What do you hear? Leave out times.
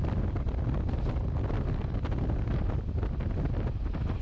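Heavy wind buffeting on the microphone held out of a moving train, over the low running rumble of the Class S11 diesel multiple unit on the track.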